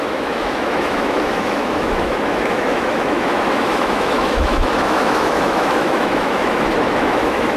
Recorded with a Sound Devices 702 field recorder and a modified Crown - SASS setup incorporating two Sennheiser mkh 20 microphones.